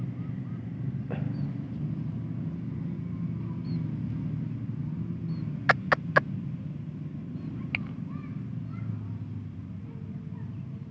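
Steady low rumble with three sharp clicks in quick succession about five and a half seconds in, a single fainter click about two seconds later, and faint high chirps.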